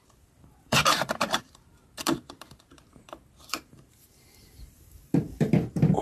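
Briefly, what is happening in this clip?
The foil seal in the neck of a plastic antifreeze jug is pierced and torn open with a pointed tool.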